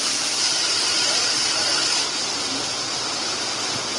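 Heavy rain mixed with small hailstones drumming on a warehouse roof, a loud, steady racket of noise that eases slightly about two seconds in.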